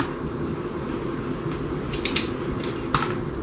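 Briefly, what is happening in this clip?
A few light, irregular clicks and taps as the parts of a blaster shell are handled during assembly, over a steady low hum.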